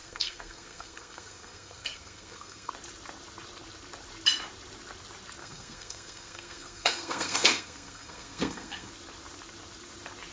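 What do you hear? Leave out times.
Pastries frying in hot oil in a steel frying pan: a faint, steady sizzle with scattered clicks and knocks.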